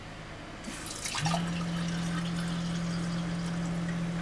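Water running and splashing, with a steady low hum joining about one and a half seconds in.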